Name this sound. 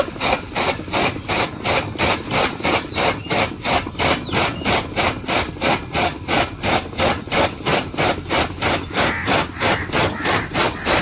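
gear mechanism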